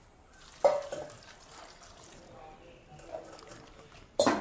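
Steel kitchenware clinking about a second in, followed by a short pouring hiss and small clatters. Near the end comes a loud clank with ringing as the aluminium pressure cooker is handled on the stone countertop.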